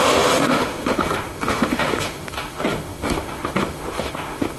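An electric hand mixer winds down just at the start, then faint scattered clicks and taps as its beaters work in a plastic bowl of thick chocolate cake batter.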